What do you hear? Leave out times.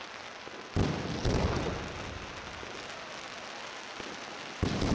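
Aerial firework shells bursting.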